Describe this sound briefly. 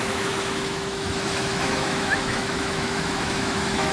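Sea surf washing on a beach, with wind on the microphone and a steady faint hum underneath.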